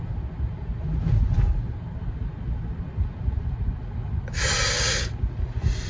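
Steady low road and engine rumble inside a moving car's cabin, with a short hiss about four seconds in and a fainter hiss starting near the end.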